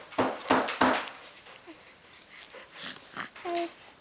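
A three-month-old baby making breathy, spitty bubble noises: a few quick sputtering bursts in the first second, then two short soft coos near the end.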